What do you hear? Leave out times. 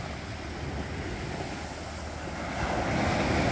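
Sea waves breaking and washing up a sandy beach around a rock.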